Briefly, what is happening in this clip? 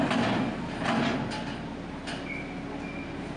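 Loud metallic clanks as cars drive off the car ferry over its steel loading ramp, their wheels striking the ramp's plate joints.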